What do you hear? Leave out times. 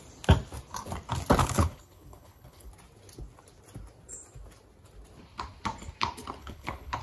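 Horse passing dung onto a concrete yard.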